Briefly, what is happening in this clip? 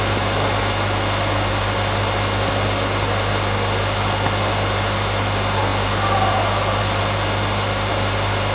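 Steady electrical hum and hiss, unchanging throughout, with no other sound standing out.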